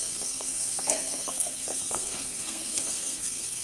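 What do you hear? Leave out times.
A pot of lentil-dumpling curry simmering on a low flame: a steady faint hiss with soft, scattered bubbling pops and ticks.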